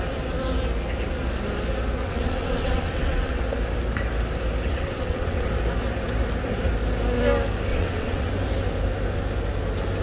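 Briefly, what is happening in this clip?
Honeybees buzzing on the comb around a laying queen: a steady hum of many worker bees.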